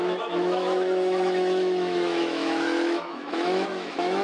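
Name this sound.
truck engine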